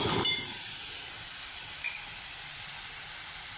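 Lumps of jaggery tipped into a steel pot, clattering and clinking against the metal for about half a second. After that only a faint steady hiss remains, with two light ticks about two seconds in.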